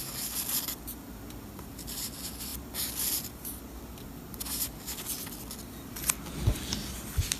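A small steel guitar screw rubbed by hand on a fine abrasive sheet to polish it: soft scratching in short strokes that come and go. Two low bumps near the end.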